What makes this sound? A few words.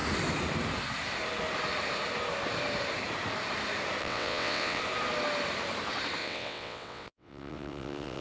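train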